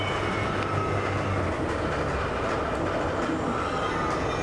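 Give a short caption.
Inside the cabin of an ElDorado National EZ Rider II BRT bus with an ISE gasoline-electric series-hybrid drive: the electric drive whines over a steady low hum.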